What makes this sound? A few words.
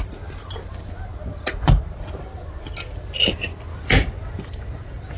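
hammer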